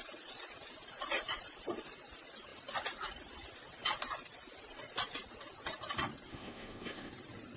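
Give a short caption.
Diced seasoned chicken frying in hot oil with garlic and onion in a nonstick pan.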